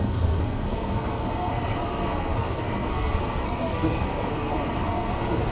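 Steady road and engine rumble inside a moving car's cabin, with a faint voice in the background from about one and a half seconds in.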